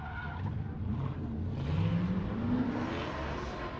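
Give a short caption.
Drift cars, a Nissan 240SX and a Porsche 944, sliding through corners: engines revving up and down in repeated rising and falling sweeps, over long stretches of tyre squeal.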